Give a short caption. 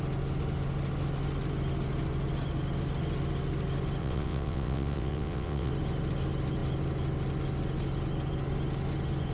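Helicopter in flight.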